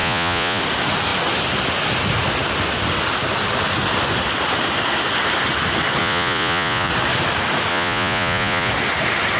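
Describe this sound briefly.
A tall waterfall rushing steadily, with low rumbles of wind on the microphone now and then.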